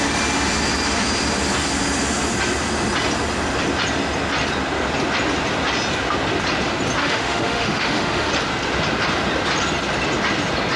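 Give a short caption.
BR Class 58 diesel locomotive with its 12-cylinder Ruston engine hauling a train of coal hopper wagons, its engine drone growing louder as it approaches and passes.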